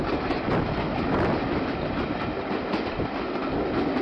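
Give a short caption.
Steam-hauled passenger train running, heard from a carriage window: the carriage wheels clatter over rail joints.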